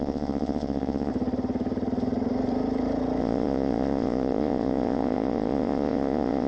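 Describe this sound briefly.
Suzuki DR-Z400S single-cylinder four-stroke engine running steadily under way.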